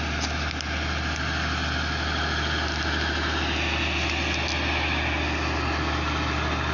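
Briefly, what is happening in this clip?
Fendt 936 tractor's six-cylinder diesel engine pulling a loaded slurry tanker with its trailing-hose boom down.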